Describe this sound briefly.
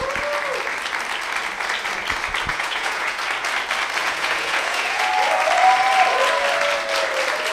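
An audience applauding steadily for a long time.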